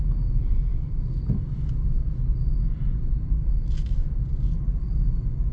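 Steady low rumble of a car heard from inside its cabin while it moves slowly in a line of traffic.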